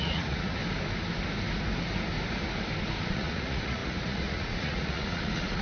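Heavy rain falling during a thunderstorm, a steady, even hiss.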